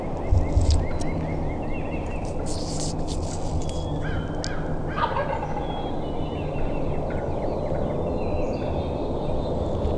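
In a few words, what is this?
wild turkey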